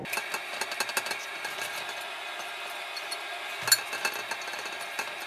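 Rapid small clicks, taps and clinks from hands handling a toilet tank and its fittings, thin-sounding with no low end, with one sharper click about four seconds in.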